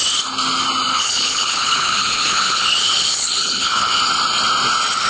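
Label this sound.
dental equipment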